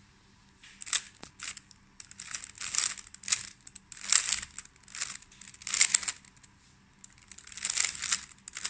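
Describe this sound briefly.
A 3x3 Rubik's cube being turned by hand: quick runs of plastic clicking and scraping as its layers rotate, coming in bursts with short pauses between.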